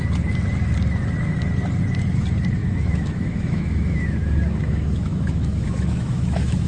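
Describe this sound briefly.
Steady low rumble of wind buffeting the microphone on the seashore at night.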